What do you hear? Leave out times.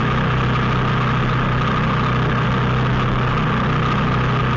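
Motorcycle engine running steadily while riding, loud and close, with a steady hum that holds its pitch throughout.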